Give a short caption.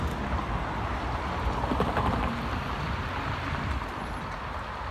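Steady rumble of city traffic and a tram approaching on its track.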